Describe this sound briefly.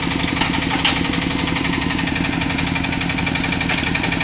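Small diesel engine of a Yanmar SV08 mini excavator running steadily while it digs and loads soil.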